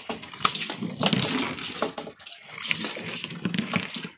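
A fresh fish being handled on ice in a plastic cooler: wet slaps, irregular knocks and ice chunks clattering, with water sloshing.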